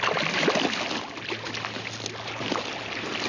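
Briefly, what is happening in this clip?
Water splashing and lapping.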